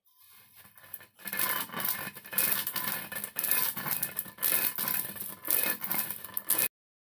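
Stone roller of a silbatta crushing black soybeans on the flat grinding stone: repeated crunching, scraping strokes of stone over the beans. The beans are being cracked flat so they soak and grind easily. It starts about one and a half seconds in and stops abruptly near the end.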